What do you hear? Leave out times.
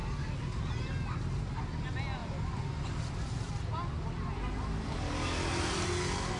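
Busy street ambience: scattered chatter of people close by over a steady low traffic rumble.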